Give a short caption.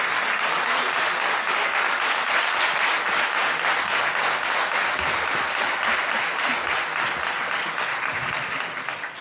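Audience applauding, a steady patter of many hands clapping.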